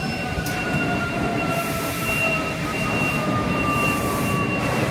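A siren slowly winding down in pitch, its wail falling gradually throughout, with a steady high-pitched tone over it and a constant noisy din underneath. A short hiss comes about two seconds in.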